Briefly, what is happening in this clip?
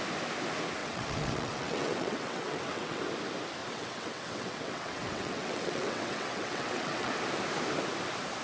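Sea surf breaking and washing in the shallows: a continuous rush of white water.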